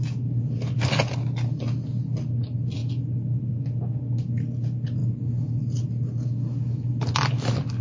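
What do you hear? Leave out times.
Chewing and the rustle of paper food wrappers.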